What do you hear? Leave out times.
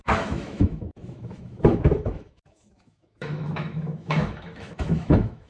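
Kitchen cabinet units being handled.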